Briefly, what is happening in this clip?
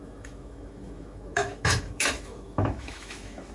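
A few clinks of metal and glass.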